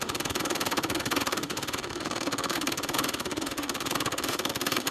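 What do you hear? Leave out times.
1973 Kenner cassette movie projector running as its hand crank is turned.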